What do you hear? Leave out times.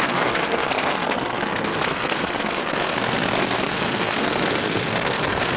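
Steady rush of wind on the microphone of a motorcycle riding at speed, with the low hum of its engine underneath.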